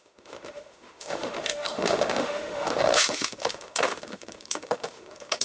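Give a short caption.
Two Beyblade spinning tops, Storm Pegasus 105RF and Lightning L-Drago 100HF, spinning in a plastic stadium.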